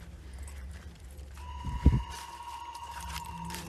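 A faint, steady high-pitched tone held for about two seconds over a low hum, with one soft thud about two seconds in.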